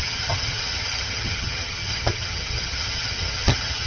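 Room tone: steady hiss and a low hum, with three faint clicks.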